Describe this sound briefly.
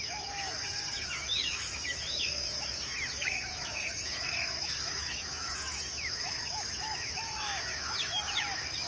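Evening birdsong and a steady high insect drone. Many chirps and short whistled notes overlap, and one call repeats in runs of four or five short arched notes.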